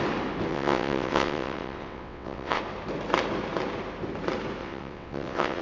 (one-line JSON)
{"title": "Hotel Caruso, Prague, Czech Republic - fireworks", "date": "2011-06-21 21:50:00", "description": "Unexpected distant fireworks, recorded echoing around a large courtyard", "latitude": "50.09", "longitude": "14.42", "altitude": "200", "timezone": "Europe/Prague"}